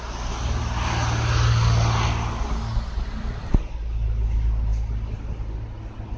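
A low outdoor rumble as a vehicle passes by, swelling and fading over a couple of seconds, followed by a single sharp thump about three and a half seconds in.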